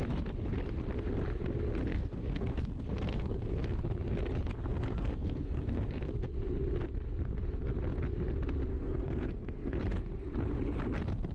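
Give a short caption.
Wind buffeting a camera microphone on a bicycle ridden at race speed: a loud, steady low rumble.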